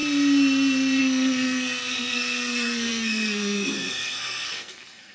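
Small electric toy RC helicopter in flight: a steady whine of its tiny motors and rotor, sinking slowly in pitch for about four seconds, then cutting off about four and a half seconds in.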